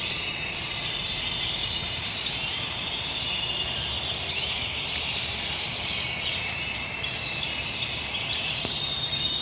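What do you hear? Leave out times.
Canaries singing, a steady stream of high rapid trills and chirps.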